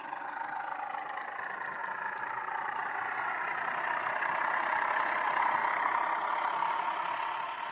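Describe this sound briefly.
Model Class 14 diesel locomotive's DCC sound decoder playing a Paxman Ventura diesel engine sound through its onboard speaker as the model runs on the track.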